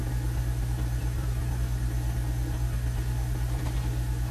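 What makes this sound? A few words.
hum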